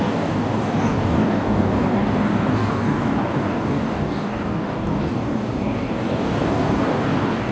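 Steady city street traffic noise, with a car passing close by near the end.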